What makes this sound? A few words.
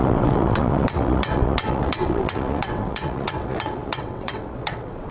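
hammer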